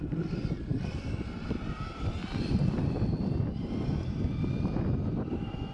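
1:6 scale RC BMW M3 with a brushless electric motor running at speed on asphalt, its high motor and gear whine shifting in pitch as it drives away, over a loud low rumble.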